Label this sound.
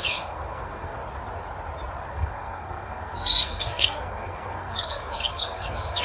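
songbird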